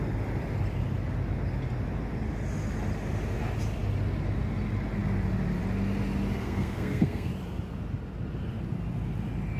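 Steady road traffic noise with motorbike engines running, and one sharp click about six and a half seconds in.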